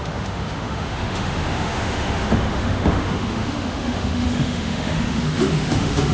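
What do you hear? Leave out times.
City street background noise.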